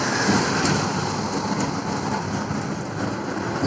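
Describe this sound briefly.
Running engine, tyre and wind noise of a vehicle driving along a road, heard from inside it.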